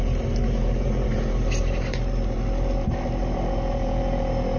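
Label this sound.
machine hum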